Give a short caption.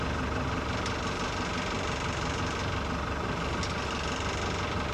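Boat's engine running steadily at trolling speed, a constant low hum, with a few faint clicks.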